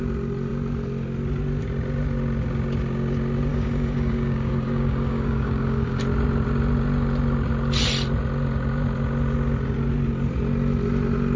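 Lynx Rave GLS 850 Turbo snowmobile's two-stroke twin idling steadily, with a brief hiss about seven and a half seconds in.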